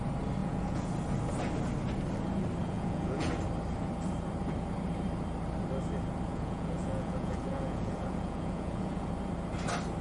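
Interior sound of a 1996 Hino Blue Ribbon route bus's diesel engine running as the bus slows to a stop and idles. There is a steady low engine hum with a thin whine above it, and two sharp knocks about one and a half and three seconds in.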